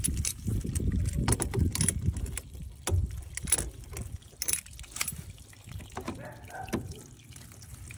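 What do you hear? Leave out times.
Water draining and trickling out of the opened bottom cap of a homemade PVC first flush diverter onto grass, with many small clicks and scrapes of pliers handling the cap.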